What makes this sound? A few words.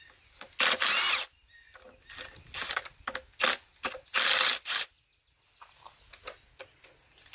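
power wrench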